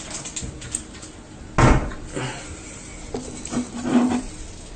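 A single sharp knock of a plate against a wooden tabletop, followed by a few soft clatters and scrapes as the plate of dry noodles is handled and picked up.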